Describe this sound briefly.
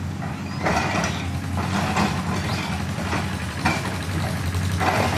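Liugong 922D tracked excavator's diesel engine running steadily while it digs.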